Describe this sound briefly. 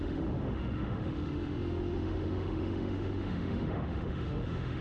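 Dirt bike engine running while riding a trail, its note wavering up and down with the throttle and never dropping out.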